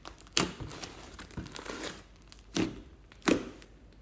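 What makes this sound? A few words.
slime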